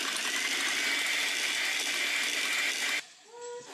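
Electric hand mixer running steadily as its beaters whisk batter in a bowl, switched off abruptly a little over three seconds in.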